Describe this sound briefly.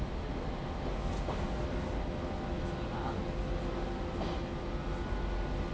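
Running noise inside the coach of a resistance-controlled electric train, which the uploader takes for a 413 series: a steady rumble of wheels on rail with a steady hum of the motors.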